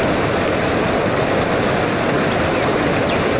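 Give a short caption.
Steady rush of a river running over rocks.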